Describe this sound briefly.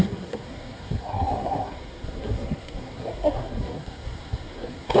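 Water splashing and sloshing around a landing net at the side of a fishing boat.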